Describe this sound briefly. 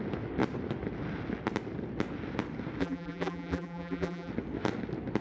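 Fireworks going off in a rapid, unbroken barrage of sharp cracks and bangs over a constant low noise.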